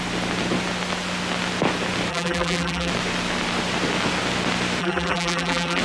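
Old film soundtrack noise: a crackling hiss over a steady low hum, with faint scattered ticks and one sharp pop about one and a half seconds in.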